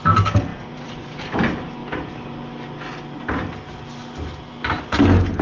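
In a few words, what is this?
metal panel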